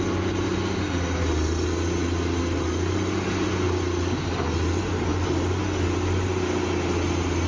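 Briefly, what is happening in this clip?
Komatsu PC210 hydraulic excavator's diesel engine running steadily while the boom and bucket dig soil, with a constant low hum throughout.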